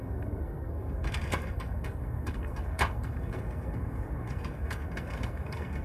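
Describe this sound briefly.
Two cats eating dry kibble from a stainless steel tray.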